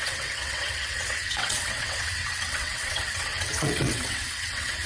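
Bathroom sink tap running steadily while a face is rinsed under it, with a couple of small splashes about four seconds in.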